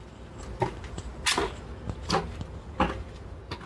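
Footsteps climbing stairs: six soft, evenly spaced steps.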